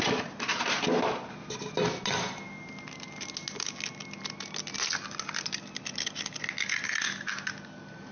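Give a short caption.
Kitchen work: clinks, knocks and rustling of utensils, containers and packaging.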